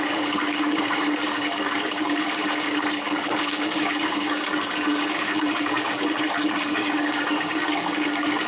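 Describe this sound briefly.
Water running steadily from an outdoor spout pipe and splashing onto a concrete washing slab.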